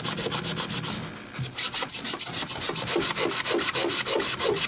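A damp magic eraser scrubbed back and forth over a 1971 Bally Four Million B.C. pinball playfield, in quick strokes several a second with a short pause a little over a second in. It works like very fine sandpaper, taking off the top layer of clear coat to lift out ground-in dirt.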